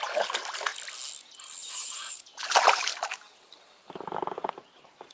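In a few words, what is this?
fish splashing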